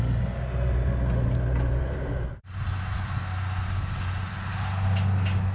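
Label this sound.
bulldozer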